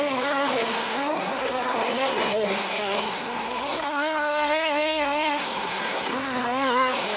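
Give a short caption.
Several large-scale RC off-road buggies racing, their small two-stroke petrol engines revving up and down in overlapping whines.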